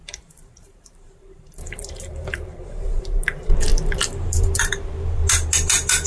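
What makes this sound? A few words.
food mashing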